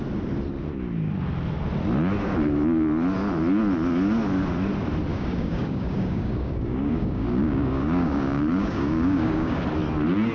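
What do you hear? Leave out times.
Dirt bike engine at full working load on a motocross track: it revs up hard, drops as the rider shifts or rolls off, and revs up again, over and over. It is heard close up from a camera mounted on the bike.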